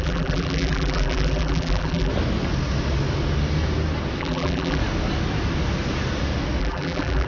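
Steady wind rush over the microphone of a camera on a moving bicycle, mixed with road and traffic noise.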